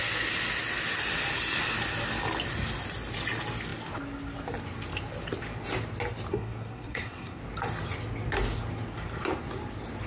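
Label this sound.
water pouring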